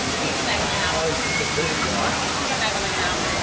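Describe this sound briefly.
Indistinct chatter of a crowd over a steady rush of running water.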